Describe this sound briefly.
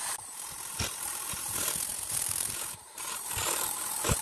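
Turning tool cutting a spinning segmented wood vase on a wood lathe: a loud, rough scraping cut with a hiss of flying shavings.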